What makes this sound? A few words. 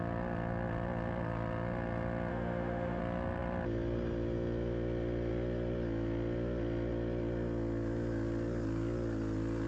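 ATV engine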